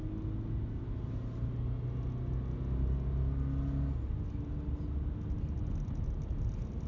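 Car engine and road rumble heard from inside the cabin while driving. The engine note climbs slightly, then falls away about four seconds in, leaving mostly rumble.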